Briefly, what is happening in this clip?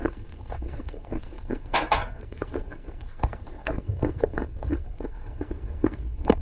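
Close-up sound of someone chewing dry Turkestan clay chunks with wet clay paste: irregular crunches, sharp crackling clicks and wet mouth sounds, with a few louder crunches scattered through.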